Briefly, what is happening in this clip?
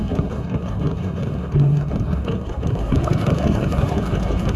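JUKI LU-1510N-7 walking-foot industrial sewing machine running steadily, stitching through a thick stack of fabric layers.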